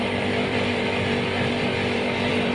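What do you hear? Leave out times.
A steady mechanical hum at a fixed pitch, like a small motor running, with no change in level throughout.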